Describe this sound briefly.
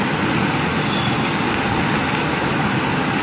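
A steady rushing background noise with no distinct events in it.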